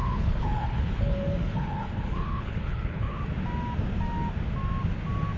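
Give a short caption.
Paragliding variometer beeping in short tones that step up and down in pitch as it signals lift, over steady wind rushing on the microphone in flight.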